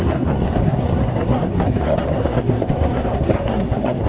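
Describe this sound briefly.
Kawasaki ER-5's parallel-twin engine running loud and steady under way through a Delkevic Mini 8-inch (200 mm) slip-on exhaust, heard from the fuel tank.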